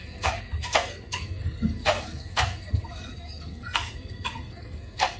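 Wheels of slowly passing passenger coaches clicking over rail joints. The clicks come in pairs about half a second apart, one pair every second or two.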